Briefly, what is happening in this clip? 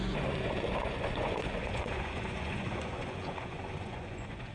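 Jeep Renegade's engine running at low speed as it crawls over a rough dirt trail, growing louder overall.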